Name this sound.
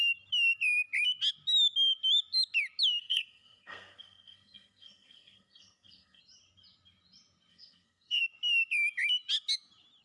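magpie-robin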